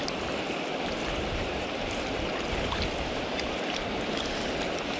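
Wind buffeting the microphone in uneven gusts over choppy river water lapping at the shore ice, with a few faint ticks.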